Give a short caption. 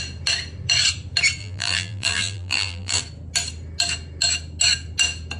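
A metal spatula scraping and knocking against a ceramic mixing bowl as a thick potato-and-cheese mixture is scooped out.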